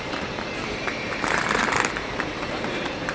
Hamburg, Deutschland - Hamburg station
Hamburg Hauptbahnhof. The gigantic main station of Hamburg. Arriving by the S3 line, sounds of the trains. An ICE train leaving to Karlsruhe and a completely desesperated guy missing his train.
Hamburg, Germany, April 2019